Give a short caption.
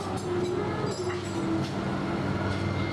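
Steady mechanical drone with an even low hum, like a motor running.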